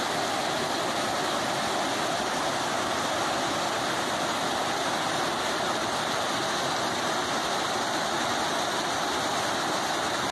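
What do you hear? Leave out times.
Mountain stream rushing over rocks in small cascades: a steady, even rush of white water.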